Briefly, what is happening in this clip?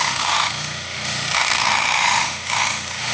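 Benchtop scroll saw switched on and running, its reciprocating blade giving a steady pulsing hum. Several stretches of louder cutting noise come and go as the blade cuts through cardboard along a drawn shape.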